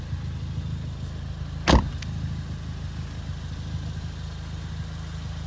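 Ford Fiesta ST-2 engine idling steadily through its Scorpion aftermarket exhaust, with one sharp knock about two seconds in.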